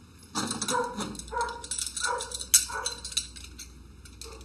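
A series of short pitched yelps, about five in two and a half seconds, with a single sharp metal clink just after halfway as small bolts, washers and nuts are handled.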